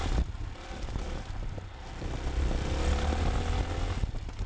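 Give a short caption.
Dirt bike engine under way, revving up as it climbs through the gears, easing off, and climbing again several times, over a heavy low rumble.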